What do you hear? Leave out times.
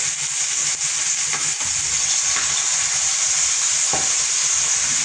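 Chicken pieces frying in hot oil with curry powder in a pan: a steady, loud sizzle.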